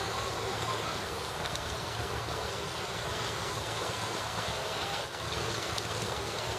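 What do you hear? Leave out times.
Steady noise at a large structure fire: a fire engine running its pump with a low, even hum under the rush of hose water and burning flames, with a few faint crackles.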